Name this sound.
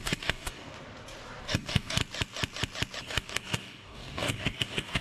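airsoft gun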